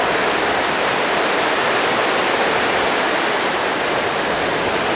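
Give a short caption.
Small wind-driven waves breaking and washing up a sandy beach in a steady hiss of surf.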